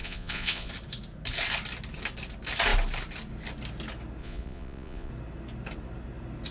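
Foil wrapper of a Topps Marvel Chrome trading-card pack being torn open and crinkled by hand. It comes in several rustling bursts over about three seconds, the loudest near the middle with a soft bump.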